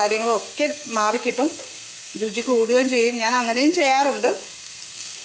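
Speech in the narrator's voice most of the way through, over cabbage sizzling as it is stir-fried in a pan with a wooden spatula; the sizzling shows between phrases, about a second in and near the end.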